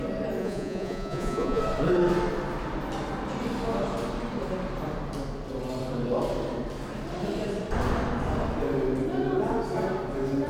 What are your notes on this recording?
In the Mercator corridors, students are joking and buying cans. There's a huge reverb.